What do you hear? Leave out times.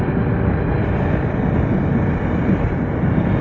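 Steady riding noise from a Honda CBR500R motorcycle underway at cruising speed: wind rushing over the microphone, mixed with the bike's running parallel-twin engine, with no sudden events.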